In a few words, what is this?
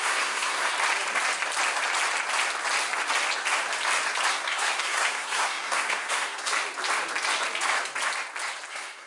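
audience applause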